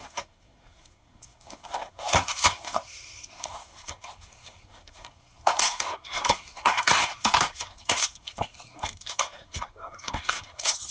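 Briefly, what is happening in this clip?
A cardboard chicken pot pie box being torn open and its packaging handled: irregular tearing and rustling of cardboard and wrapping.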